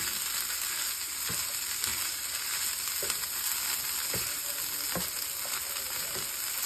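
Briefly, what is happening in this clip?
Boiled cowpeas sizzling steadily as they fry in a pan, with faint scrapes and taps from a wooden spatula stirring them.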